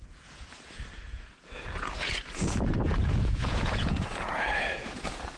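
Rumble and rustle of a handheld camera being moved about, with wind buffeting the microphone, starting about one and a half seconds in after a quiet start.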